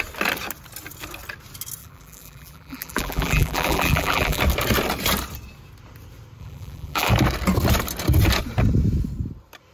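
Ceramic and glass decorations clinking and knocking together, with rustling, as a hand rummages through a cardboard box of Halloween items, in three bursts: at the start, about three and a half seconds in, and about seven and a half seconds in.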